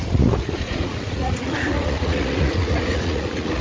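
Wind rumbling on the microphone outdoors, with faint street background and a brief bit of voice about half a second in.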